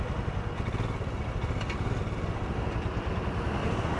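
Royal Enfield Himalayan's 411 cc single-cylinder engine idling steadily.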